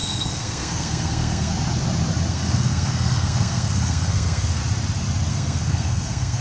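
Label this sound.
rumble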